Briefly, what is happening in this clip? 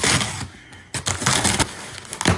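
Packing tape being cut and pulled off a cardboard box.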